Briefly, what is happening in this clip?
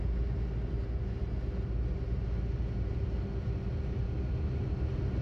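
Steady road noise heard from inside a vehicle travelling at motorway speed: a low rumble with tyre noise and a faint steady engine hum.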